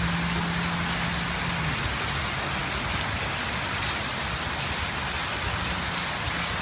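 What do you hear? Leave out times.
Fountain jet splashing down into a pond: a steady rush of falling water.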